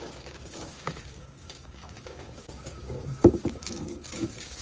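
A roasted bull leg being handled on a wooden board lined with lettuce: light scattered knocks and rustles, with one heavy thump about three seconds in.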